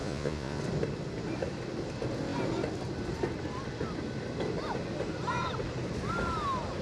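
Loaded freight train flatcars rolling past at speed, a steady rumble and clatter of steel wheels on the rails.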